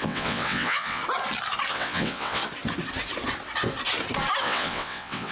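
A small dog gives a few short, high yips over a busy run of knocks and scuffs.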